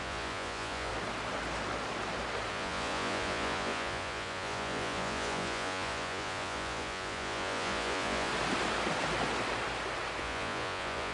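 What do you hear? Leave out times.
Small, shallow waves of an incoming tide washing gently over flat wet sand.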